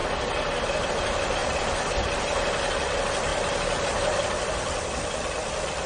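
Steady truck engine running at idle, an even hum with a faint steady whine.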